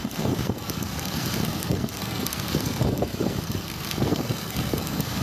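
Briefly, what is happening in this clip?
Motorbike riding at a steady speed: engine running and road noise, with wind rushing over the microphone.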